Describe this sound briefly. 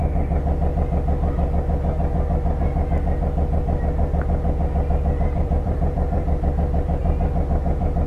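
An engine running steadily at idle: a low, even hum with a fine rapid pulse that does not change.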